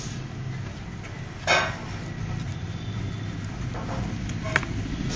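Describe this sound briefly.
Steady low background rumble.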